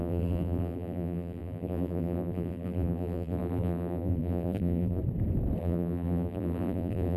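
Wind buffeting a helmet camera's microphone during flight under an open parachute canopy: a loud, steady, rumbling rush of air.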